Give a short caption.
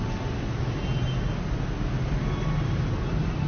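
Steady low rumble of outdoor background noise at a commuter rail platform, with no single event standing out.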